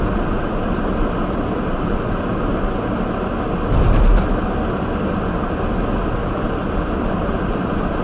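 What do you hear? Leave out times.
Car driving, heard through a dashcam inside the cabin: steady road and tyre noise on wet pavement.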